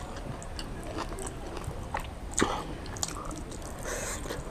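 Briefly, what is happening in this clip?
Close-up chewing and lip smacking of someone eating a mouthful of rice and meat by hand, with irregular wet clicks scattered through.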